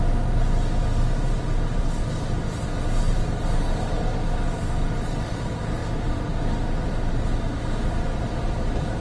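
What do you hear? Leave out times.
Car engine idling with a steady low hum, heard from inside the cabin.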